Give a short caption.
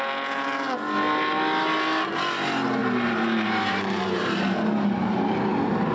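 Several modified dirt-track race cars' engines running hard together, each rising and falling in pitch again and again as the drivers rev, lift and change gear through the corners and straights, with the engines overlapping throughout.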